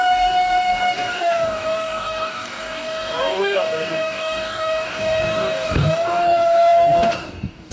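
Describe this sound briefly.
Electric hydraulic lift of a Crown order picker whining steadily as it raises the operator platform up the mast.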